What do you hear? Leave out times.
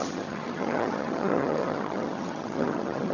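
Rain falling with a soft hiss.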